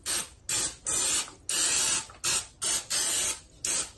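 Aerosol canola oil cooking spray hissing in a run of short bursts, about two a second, some longer than others.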